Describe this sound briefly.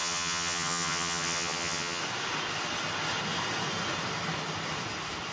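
Double-deck regional passenger train running past along the platform, driving cab car leading.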